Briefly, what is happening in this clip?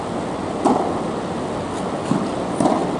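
Tennis ball struck by rackets and bouncing during a rally on an indoor court.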